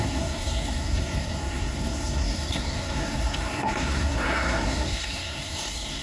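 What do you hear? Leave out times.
Hot oil sizzling faintly and steadily in a frying pan of potato wedges.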